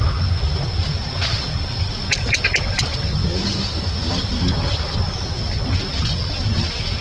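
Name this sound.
monkey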